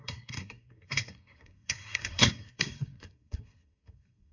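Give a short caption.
Steel rifle parts of a Galil bolt and receiver clicking, clacking and knocking as they are handled and set on a wooden bench while a headspace gauge is fitted.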